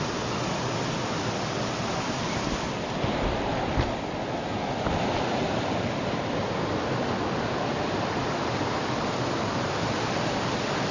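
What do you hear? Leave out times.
Creek water rushing over rocks in a steady, even rush.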